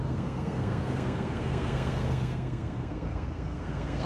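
A pickup truck driving up the street. Its engine hum and tyre noise grow louder toward the middle and then ease off.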